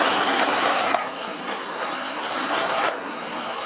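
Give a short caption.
Kenwood stand mixer's motor running with a low hum as its flat beater churns stiff cookie dough against the steel bowl.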